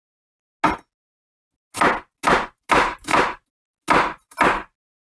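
Kitchen knife chopping an onion on a wooden cutting board: about eight sharp knocks of the blade striking the board. One comes about half a second in, then a quicker run of strokes, roughly two a second, from about one and a half seconds in.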